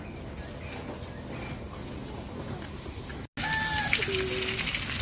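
A steady high insect drone over outdoor background with a few faint clicks, then, after an abrupt cut about three and a half seconds in, a whole ikan baung (river catfish) deep-frying in a wok of hot oil, sizzling loudly. A few short pitched calls sound over the sizzle.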